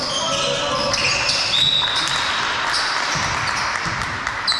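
Basketball game sounds in a large hall: sneakers squeaking in short chirps on the court floor and a basketball bouncing. About two seconds in there is a hiss-like rush of noise that lasts about a second.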